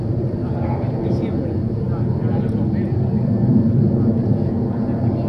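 A steady, low engine drone, with faint voices mixed in.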